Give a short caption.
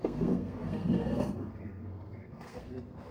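Muffled, indistinct talking in a room, loudest in two stretches.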